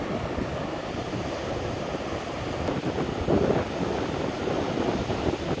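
Ocean surf breaking and washing up the beach, with wind buffeting the microphone. It gets louder for a moment a little past halfway through.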